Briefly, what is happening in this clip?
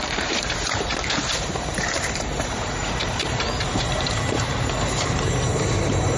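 Axial XR10 radio-controlled rock crawler working over rock: a faint steady whine from its electric drivetrain.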